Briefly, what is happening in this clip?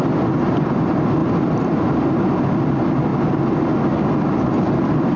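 Steady cabin noise of a Boeing 767-300 in cruise flight: an even, low rush of turbofan engines and airflow past the fuselage, with a few faint clicks.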